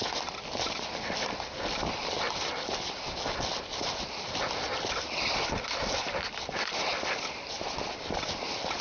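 Footsteps through dry fallen leaves and twigs on a forest path, a continuous rustle with irregular crackles and knocks from each step.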